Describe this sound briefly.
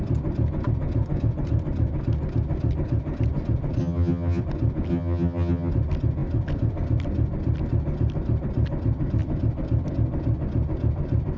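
Fishing boat's engine idling, a steady rhythmic chugging.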